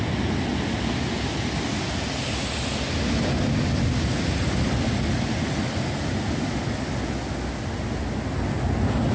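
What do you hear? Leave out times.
Storm surf on the Black Sea breaking and washing up onto the seafront.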